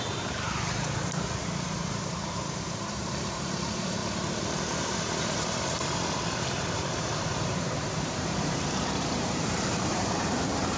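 Steady drone of road traffic, with a low engine hum that rises and falls a little.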